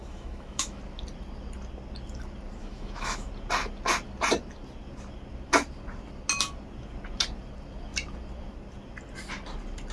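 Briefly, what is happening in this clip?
Close mouth sounds of eating snail curry and rice by hand: sharp wet smacks and sucking clicks, about a dozen at uneven intervals.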